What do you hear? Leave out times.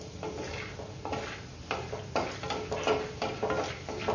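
A wooden spatula stirring peanuts and roasted gram around a metal kadai in a little hot oil, in quick irregular scraping strokes over a light frying sizzle, as the nuts roast until they change colour.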